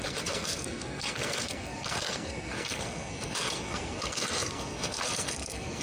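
Footsteps crunching on loose flat gravel and shale stones at a walking pace, each step a short gritty crunch.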